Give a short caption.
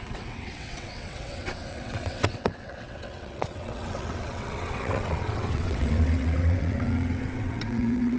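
A small car driving past.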